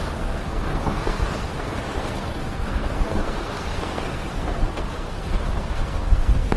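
Steady low rumble and hiss of wind buffeting the microphone.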